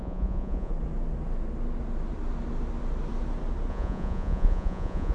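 Steady drone of a ferry's engines, a low hum that holds one pitch, under wind rumbling on the microphone on the open deck.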